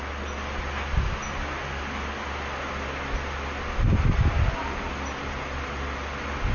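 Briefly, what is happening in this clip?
Pencil writing on a notebook page, heard as three spells of soft, low rubbing and bumping over a steady low hum.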